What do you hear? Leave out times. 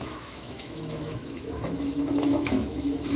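Water running from a kitchen tap into the sink, with a few light knocks.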